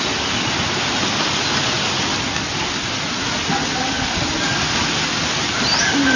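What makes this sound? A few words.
bird ambience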